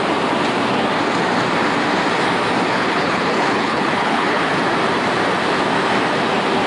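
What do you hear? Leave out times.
Blast furnace being tapped: hot metal and gas rushing out of the open tap hole, with flames, as a steady, loud, unbroken rushing noise.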